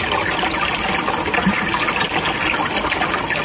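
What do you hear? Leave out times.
Water trickling over rock: a steady trickle with many small splashing ticks.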